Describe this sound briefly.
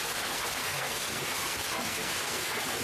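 Hailstones and rain pelting a lawn and driveway: a dense, steady hiss peppered with countless small impacts.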